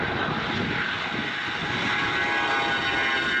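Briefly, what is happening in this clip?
Twin General Electric TF34 turbofans of departing Fairchild A-10 Thunderbolt IIs, a loud jet whine of several stacked tones sliding slowly down in pitch as each jet climbs past and away.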